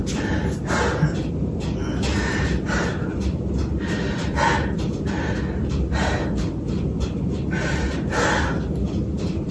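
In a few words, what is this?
breathing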